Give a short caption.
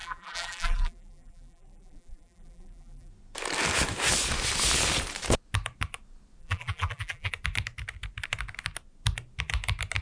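Cardboard packaging being handled: a box lid sliding off and paper inserts rustling and scraping, with a few sharp knocks.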